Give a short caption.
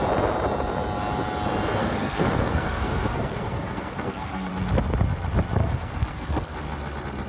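A 1986 Honda Spree's 50cc two-stroke scooter engine running under way.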